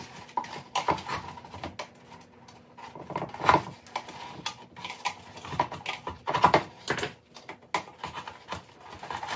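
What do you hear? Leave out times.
Irregular clicks, scrapes and plastic creaks as gloved hands work an oven-warmed Mercedes G63 headlight housing, pulling the old softened lens glue out of its channel.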